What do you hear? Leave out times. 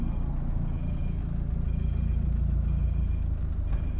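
Road traffic passing on a multi-lane city street.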